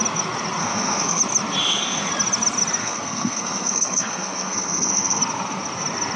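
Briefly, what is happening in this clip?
Outdoor wildlife ambience.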